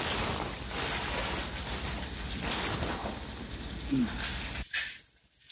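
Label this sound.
plastic bag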